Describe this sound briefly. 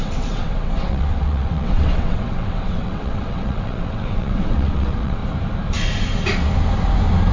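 The twin Niigata DMF13HS diesel engines of a KiHa 54 railcar idle as a steady low rumble, heard from inside the car, with a few sharp clicks.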